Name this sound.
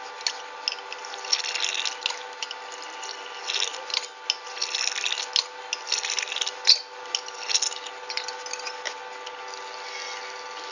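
pouring liquid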